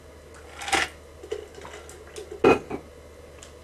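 Drinking from a stainless steel tumbler: a faint sip about a second in, then one short sharp sound about two and a half seconds in.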